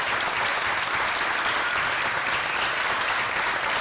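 Large audience applauding, a steady dense clapping that holds at an even level.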